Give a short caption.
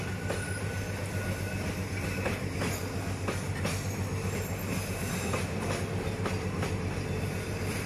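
Freight train's covered boxcars rolling past: a steady rumble of steel wheels on rail.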